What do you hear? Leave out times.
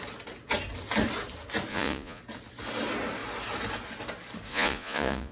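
Cardboard shipping box being opened by hand: tape slit and pulled, flaps scraping and rustling, with irregular sharp knocks.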